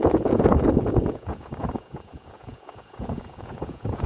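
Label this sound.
wind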